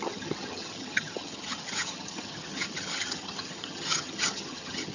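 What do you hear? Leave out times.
Miniature schnauzer biting and chewing a piece of apple.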